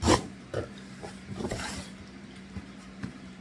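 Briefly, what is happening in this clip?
Scissors slicing and scraping along packing tape on a cardboard box, with short stretches of scraping and irregular sharp taps and knocks as the box is handled and its flaps opened.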